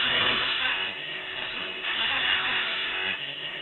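Static hiss on a Su-35 fighter's cockpit radio channel between transmissions, stepping louder and softer every second or so.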